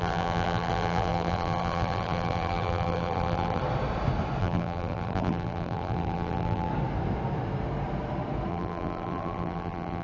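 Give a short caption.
Hankyu electric train pulling out of the station. Its motor whine rises in pitch as it accelerates over a steady rumble of wheels on rail.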